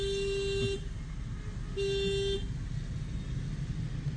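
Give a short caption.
Steady low road and engine rumble inside a car's cabin in heavy city traffic.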